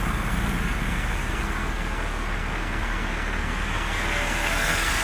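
Steady road traffic on a multi-lane road: a continuous rumble of engines and tyres, swelling from about three and a half seconds in as a vehicle comes closer.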